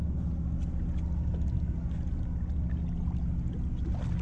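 Boat engine idling steadily, a low even hum, with light splashing of water against the hull where a striped bass is held in the water, a little stronger near the end.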